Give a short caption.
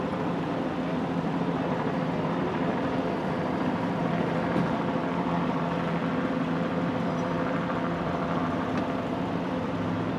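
Idling vehicle engines giving a steady low hum that holds one pitch, over the rush of road traffic.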